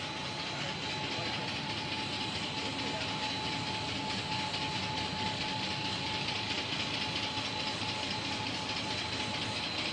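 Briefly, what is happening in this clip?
Core-filled pillow snack production line machinery running steadily.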